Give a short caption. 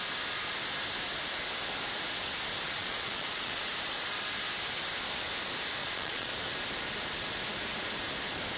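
Propane-fuelled valveless pulsejet engine running at low throttle.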